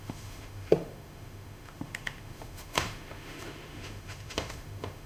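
Small clicks and taps from a precision screwdriver and gloved fingers working on the opened iPhone 6's display connector area. Two sharper clicks stand out, about one and three seconds in, among a few lighter taps.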